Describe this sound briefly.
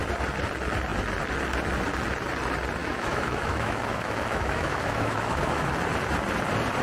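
Firecrackers going off continuously in a dense, even crackle like heavy rain, with no separate loud bangs standing out.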